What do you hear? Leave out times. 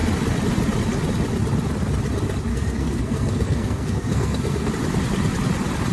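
Tiger Moth biplane's de Havilland Gipsy Major four-cylinder inverted inline engine running steadily at low power while taxiing, heard from the open cockpit.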